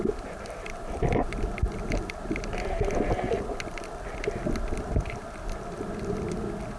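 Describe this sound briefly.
Underwater ambience picked up through a camera's housing: a steady low hum, irregular low knocks and thumps, and scattered faint clicks.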